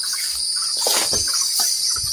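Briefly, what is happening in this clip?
Steady, high-pitched insect chorus in the forest.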